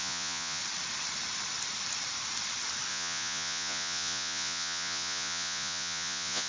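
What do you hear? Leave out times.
A pan of mushrooms, green peppers, red onion and beef steak frying with a steady sizzle.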